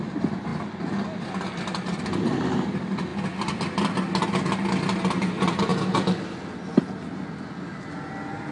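Drag cars' engines running at the starting line. A steady engine hum builds and holds for a few seconds with a light crackle, then drops back about six seconds in to a quieter idle, with one sharp click just after.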